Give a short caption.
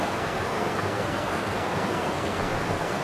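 Steady rushing noise of wind and water on the deck of a ship under way at sea.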